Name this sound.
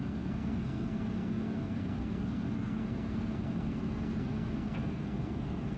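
excavator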